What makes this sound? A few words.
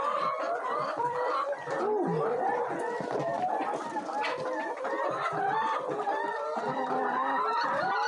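chicken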